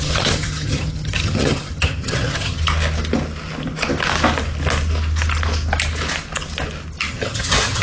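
A plastic snack wrapper crinkling as it is handled, with crunchy chewing of a Mars Pod, a crisp chocolate-filled pillow snack: many short crackles over a steady low hum.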